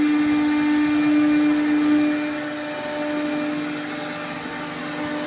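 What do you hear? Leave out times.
CNC wood router's spindle whining at a steady pitch as its bit routes grooves into a solid-wood door panel. The cutting noise grows louder and softer several times as the bit moves along the cut.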